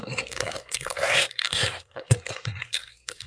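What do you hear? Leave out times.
Close-miked crunching and chewing of a big mouthful of food, a run of irregular crisp crunches. It is mukbang-style eating, done deliberately for its sound.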